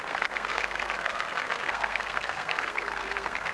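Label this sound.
applause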